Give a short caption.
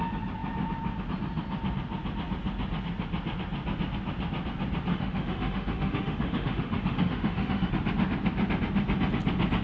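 GWR Manor class 4-6-0 steam locomotive 7812 'Erlestoke Manor' approaching under steam, its exhaust beats growing steadily louder as it nears.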